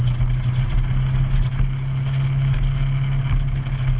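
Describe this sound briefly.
Motorcycle engine running steadily at cruising speed, a constant low drone that shifts only slightly in pitch.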